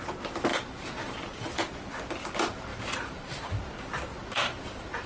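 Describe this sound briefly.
Trading cards being handled and laid on a playmat-covered table: a scatter of light card taps and flicks.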